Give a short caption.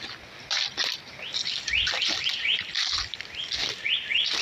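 Footsteps crunching irregularly through dry leaf litter.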